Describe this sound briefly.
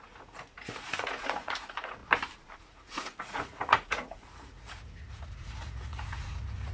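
Paper pages of a large book being handled and turned: soft rustles and a few crisp page flips.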